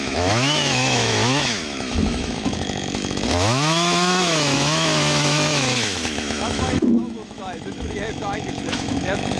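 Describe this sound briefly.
Two-stroke chainsaw revving in three long bursts as it cuts through a standing tree trunk, its pitch sagging and recovering under load. After the cut it goes quieter, with scattered knocks and rustling.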